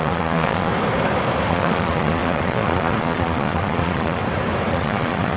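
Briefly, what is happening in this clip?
Freight train cars, mostly tank cars, rolling slowly past: a steady rumble of steel wheels on rail with repeated clicking over the rail joints.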